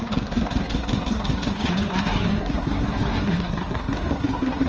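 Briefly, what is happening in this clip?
Small Motor Rail Simplex narrow-gauge locomotive's 48 hp diesel engine running steadily with a fast even beat.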